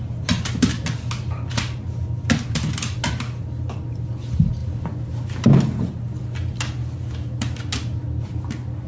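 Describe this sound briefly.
Dogs' claws clicking and scrabbling irregularly on a hardwood floor as a puppy and a larger dog wrestle.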